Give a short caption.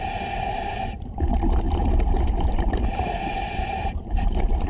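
Scuba diver breathing through a full-face mask's demand regulator.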